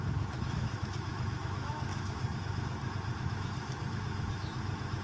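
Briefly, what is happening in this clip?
Sonalika tractor's diesel engine idling steadily while the loaded tractor sits bogged in mud, with scattered short sharp knocks.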